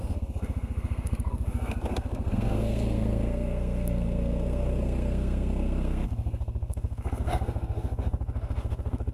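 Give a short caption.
Suzuki King Quad ATV's single-cylinder engine running steadily.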